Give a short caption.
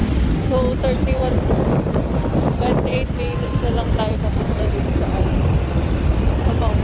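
Loud, steady wind rush and road noise on a phone's microphone while riding on a motorcycle, with the vehicle's noise underneath.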